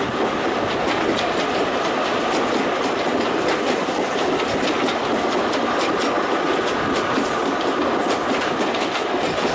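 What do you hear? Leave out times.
Train running along the rails, with a steady rolling noise and wheels clicking over the rail joints.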